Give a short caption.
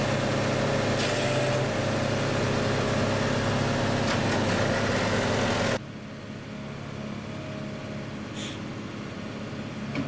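Caterpillar 277C compact track loader's diesel engine running steadily, close up, while it pushes a front-mounted grader blade through sand.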